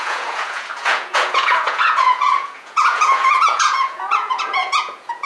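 The squeaker inside a plush fox dog toy squeaking again and again as a Basset Hound chews and presses on it, in irregular squeaks that bend in pitch, with chewing clicks between them.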